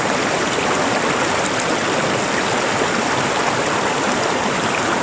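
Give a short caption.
Stream water flowing steadily, an even rushing without breaks.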